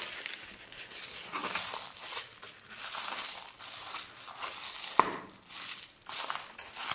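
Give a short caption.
Plastic courier mailer crinkling and rustling as hands pull it open and handle the parcel, with irregular sharp crackles.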